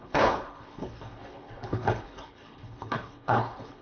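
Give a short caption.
Foil trading-card packs being ripped open and crinkled by hand, with cards handled and set down on a table: an uneven run of sharp crackles, rustles and clicks.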